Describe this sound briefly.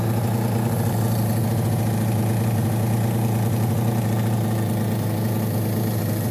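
Cison FL4-175 four-cylinder flathead model engine running steadily on nitro-methanol fuel with glow plugs, an even, unbroken drone, on its first run.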